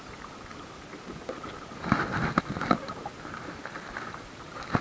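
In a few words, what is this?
fish handling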